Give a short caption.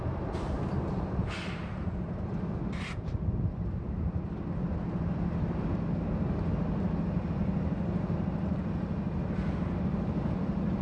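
Union Pacific diesel locomotives pulling a freight train, their engines running steadily under load.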